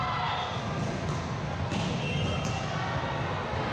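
Echoing gym noise during a volleyball rally: players' voices calling out, with two sharp ball hits about a second and two seconds in.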